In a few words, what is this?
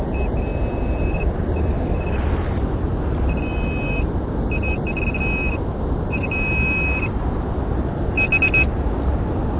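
pinpointer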